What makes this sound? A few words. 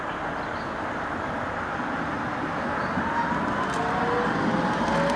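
tram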